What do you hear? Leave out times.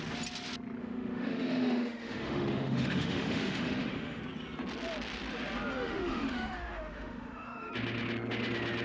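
Film battle sound: repeated explosions and gunfire, with people screaming and shouting as they flee.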